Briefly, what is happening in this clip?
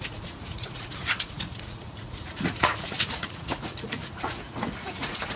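Border Collie puppies scuffling and play-fighting on a dog mat: scattered scratches and rustles.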